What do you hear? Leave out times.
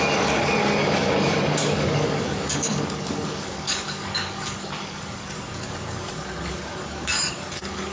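Manual lathe turning a steel ring.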